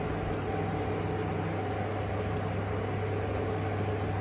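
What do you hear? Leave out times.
Steady hum of an electric hob heating a pot of rice simmering in broth, with sparse faint pops.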